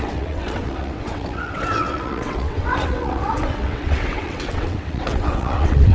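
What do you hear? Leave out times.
Footsteps at a walking pace on a hard surface, with faint voices of other people talking in the background and a steady low outdoor rumble.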